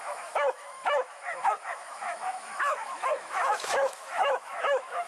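Several hunting dogs yelping and baying together in rapid, overlapping high yelps, a few each second.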